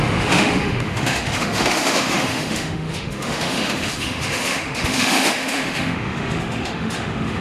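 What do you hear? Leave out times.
Metal roll-up shutter being pulled down by hand, its slats rattling and clattering unevenly as the curtain unrolls.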